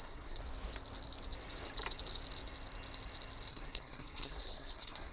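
Small bite-indicator bell on a fishing rod jingling without a break in a steady, high, shimmering ring while the line is reeled in.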